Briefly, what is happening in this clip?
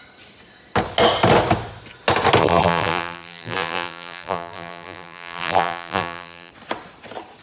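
Steel flywheel puller and its bolts being put away in a plastic tool case: scattered clinks and knocks of metal on plastic.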